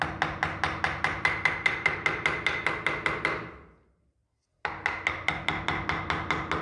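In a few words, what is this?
chisel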